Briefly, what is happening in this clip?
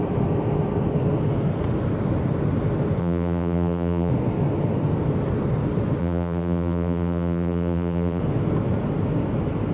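Steady cabin roar of a Boeing 757-200 on approach, engine and airflow noise heard from a seat over the wing.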